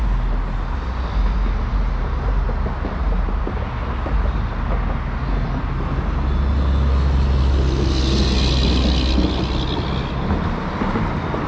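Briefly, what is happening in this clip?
Road traffic on a concrete bridge close by: a steady low rumble of cars and heavier vehicles passing.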